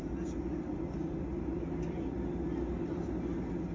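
Steady cabin noise of a Boeing 737-900 taxiing, heard from inside the cabin: its CFM56-7B jet engines humming at low taxi power over a low rumble.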